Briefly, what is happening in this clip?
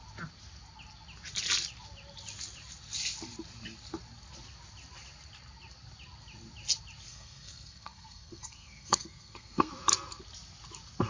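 Young macaques eating rice off a metal tray: scattered sharp taps and clicks of hands on the tray and brief rustles of dry leaves, over a steady faint high hiss.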